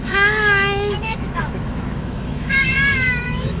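Two drawn-out, high-pitched vocal calls in a child's voice, the second much higher than the first, over the steady low rumble of the moving pickup truck in the cab.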